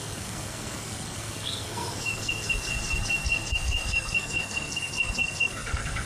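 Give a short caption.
Birdsong outdoors.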